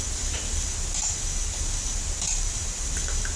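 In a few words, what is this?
computer mouse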